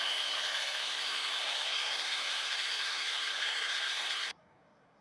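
Power drill boring a hole into the end of a softwood block, a loud, steady grinding of the bit cutting wood, which stops abruptly about four and a half seconds in.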